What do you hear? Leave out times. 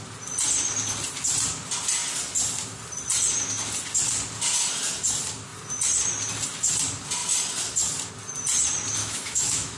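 Wolfberry counting and bagging machine running.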